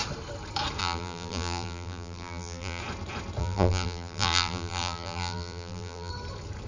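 Metal spoon stirring sardines in sauce in a frying pan, scraping and clinking against the pan at irregular moments, over a steady low hum.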